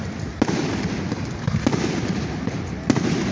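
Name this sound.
fireworks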